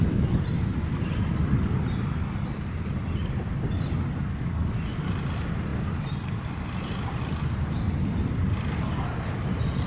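Steady low wind and water noise around a small boat on choppy sea, with faint short high chirps, like birds calling, scattered throughout.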